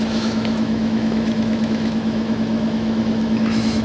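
Steady machine hum with one constant low tone under an even noisy hiss, with no distinct strikes or impacts.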